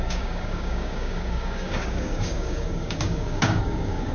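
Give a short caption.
Steady running hum of a Long Island Rail Road M7 railcar, heard inside its small restroom, with occasional knocks and rattles.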